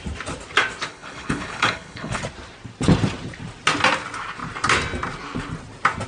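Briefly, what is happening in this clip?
Irregular clicks, knocks and light clatter of cables, plastic clips and connectors being pulled and handled inside an emptied sheet-steel desktop computer case as it is taken apart.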